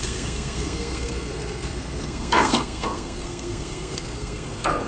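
Chicken skewers and sausages sizzling on a hot gas barbecue grill: a steady sizzle, with two brief louder sounds about two and a half seconds in and near the end.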